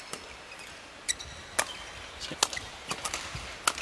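Scattered sharp taps and short squeaks from players' shoes and movement on a badminton court, at irregular intervals over a faint arena hum.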